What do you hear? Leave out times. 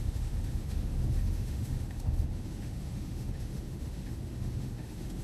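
Steady low road rumble and wet-tyre noise heard inside a Tesla's cabin at highway speed in heavy rain, with rain on the car.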